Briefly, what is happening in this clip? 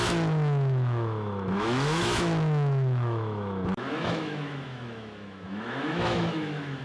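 BMW F82 M4's S55 twin-turbo inline-six free-revving in neutral through a Fi valvetronic catback exhaust and catless downpipe, with the exhaust valve open.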